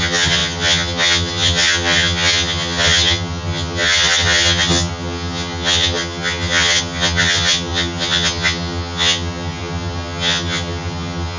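Plastic speedcube (Valk 3M) layers turning very fast in a 3x3 speedsolve, a rapid run of clicks, ending about four and a half seconds in with a single thump as the timer is stopped. Slower bursts of turning clicks follow.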